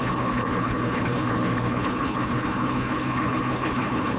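Metal lathe running steadily with its chuck spinning: a steady hum with a fainter high whine.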